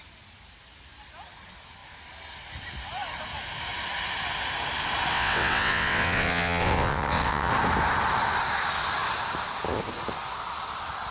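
A vehicle passing on a nearby road: a broad rushing noise that swells over several seconds, peaks about two-thirds of the way in, then fades.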